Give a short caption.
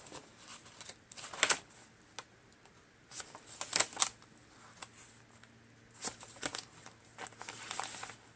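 Paper pages and card inserts of a coil-bound journal being turned and handled: irregular soft rustles and crinkles with a few sharper flaps, quiet in between.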